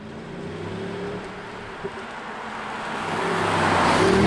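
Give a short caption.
Mercedes-Benz E200 Cabriolet with an aftermarket active sound module in its dynamic profile, accelerating toward and past the camera. The engine note climbs and drops several times as it shifts up through the gears.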